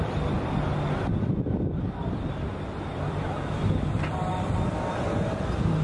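Steady street traffic noise: car engines running and cars moving around, at an even level.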